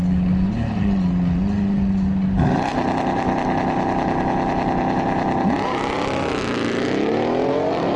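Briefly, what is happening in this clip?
Mercedes-Benz CLS 63 AMG biturbo V8 and Lamborghini Aventador V12 in a standing-start drag race. The engines are held at the line with small throttle blips.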